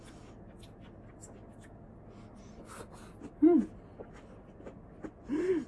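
A woman chewing food and letting out two short hummed "mm" sounds of enjoyment, the pitch rising then falling in each, the first a little after three and a half seconds in and the second near the end, with faint small clicks between them.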